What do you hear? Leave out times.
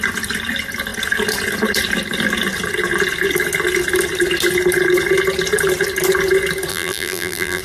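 Kitchen tap running a thin stream into a ceramic sink: steady splashing with many small ticks.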